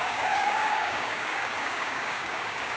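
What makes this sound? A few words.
audience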